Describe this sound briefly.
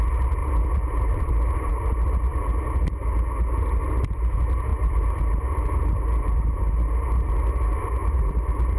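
Loud, steady wind rumble on a road bike's handlebar-mounted action camera moving at speed.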